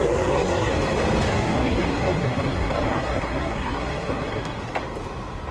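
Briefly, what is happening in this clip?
JR 485 series electric multiple unit pulling out and running past, its wheels and motors sounding with a few steady tones over a broad rumble. The sound holds loud.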